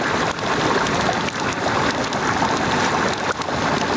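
Wind rushing and buffeting against the microphone, a loud uneven noise, with a few light clicks of cutlery.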